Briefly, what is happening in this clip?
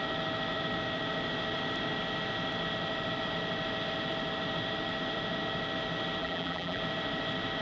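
Helicopter running steadily in flight: a constant whine of several steady tones over an even rush of engine and rotor noise.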